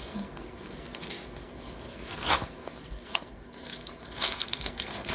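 Mail package being opened by hand: a series of short tearing and rustling sounds of packaging, the loudest about two and a half seconds in and again near the end.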